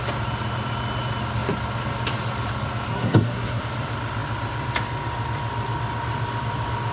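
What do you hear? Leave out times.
Automated pizza-making machine running with a steady mechanical hum and faint steady whine.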